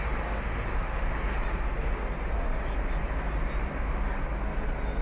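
Steady road and engine noise of a moving car heard from inside the cabin, with a heavy low rumble and no breaks.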